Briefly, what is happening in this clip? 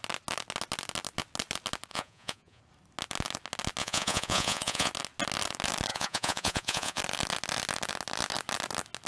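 A string of firecrackers going off on the ground.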